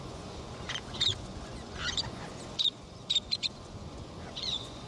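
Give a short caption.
Least terns calling.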